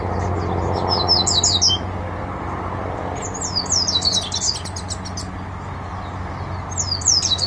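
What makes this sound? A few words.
seedeater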